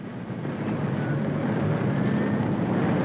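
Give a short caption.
City street traffic noise: the steady, dense sound of buses and cars running.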